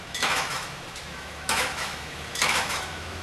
Cianjhen, Kaohsiung - Afternoon Park Corner
高雄市 (Kaohsiung City), 中華民國